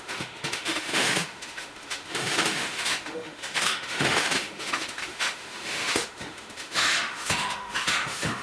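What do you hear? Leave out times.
Arc welding on steel tubing.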